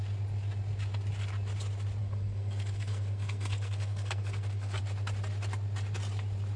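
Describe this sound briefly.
A steady low hum, with scattered crinkles and crackles of a self-adhesive marble-pattern vinyl film being unrolled, handled and pressed onto a countertop.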